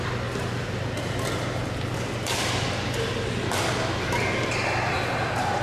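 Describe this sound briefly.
Badminton rackets striking shuttlecocks, sharp cracks at irregular intervals echoing in a large hall, with players' voices between them.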